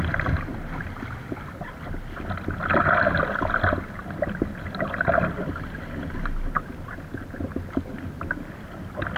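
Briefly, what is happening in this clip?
Choppy water splashing and rushing along an Epic V7 surfski's hull.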